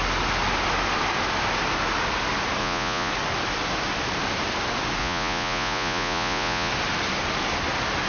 Soundscapes > Urban
Rainstorm and loud thunderclap on a French suburb. This recording has been made from the balcony of my flat, located in Nanterre (western suburbs of Paris, France). As it was the end of summer, a strong rainstorm came suddenly. I just had the time to set the recorder on the balcony : First, one can hear heavy rain with some cars passing by in the wet street, and at #00:57, a very loud thunderclap strikes on the left. Then, the storm continues, with more distant thunderclaps and rain becoming gradually lighter, while some vehicles and some passers by’s voices can be heard. Recorded in August 2025 with a Zoom H5studio (built-in XY microphones). Fade in/out applied in Audacity.